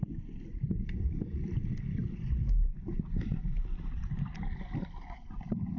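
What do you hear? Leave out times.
Underwater sound in a swimming pool as recorded by a submerged camera: a steady muffled rumble with bubbling from swimmers, scattered with many short sharp clicks and knocks.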